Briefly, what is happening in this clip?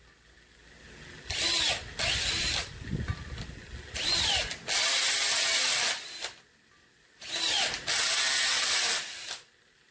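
Cordless drill run in six short bursts, each spinning up and winding down, with its bit working in a valve-guide bore of an aluminium Mitsubishi 4G93 cylinder head.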